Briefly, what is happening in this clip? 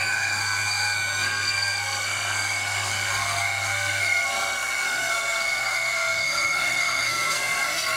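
Water-cooled CNC router spindle running with a steady, high, many-toned whine that slowly falls in pitch, with machine noise under it.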